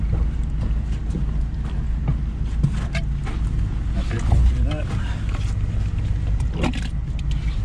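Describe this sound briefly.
High-pressure drain jetter's engine running steadily, a low even drone, with scattered short clicks over it.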